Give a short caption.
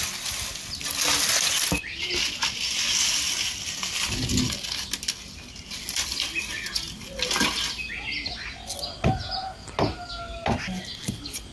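Dry brushwood twigs snapping and crackling, with the rustle of dry leaves, as they are broken and handled by hand.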